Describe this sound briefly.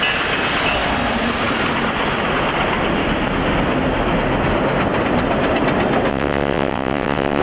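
Railroad cars (passenger coaches, a covered hopper and loaded tank cars) rolling across a steel through-truss bridge: a steady clatter and rumble of wheels on the rails that grows a little louder.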